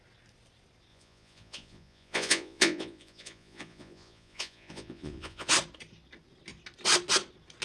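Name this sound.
cordless drill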